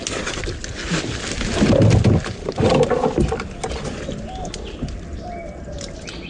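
Mangrove branches and leaves rustling and snapping as a hand pushes through them at the side of a small boat, with knocks against the boat's hull. It is loudest about two seconds in and again around three seconds.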